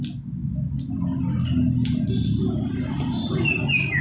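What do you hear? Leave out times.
Yardlong beans (sitaw) being snapped into pieces by hand, a scatter of crisp, irregular snaps.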